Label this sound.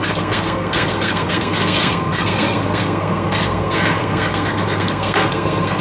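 marker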